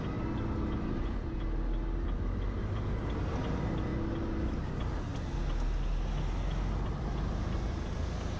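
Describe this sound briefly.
Renault Trucks T-range lorry's six-cylinder diesel engine running under way, heard from the cab along with tyre and road noise. A faint regular ticking runs through much of it.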